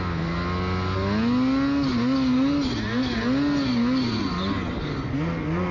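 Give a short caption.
2021 Ski-Doo turbo snowmobile's two-stroke engine revving under load in deep powder.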